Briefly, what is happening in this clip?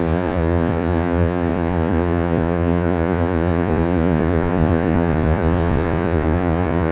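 Ocean waves washing steadily on the beach.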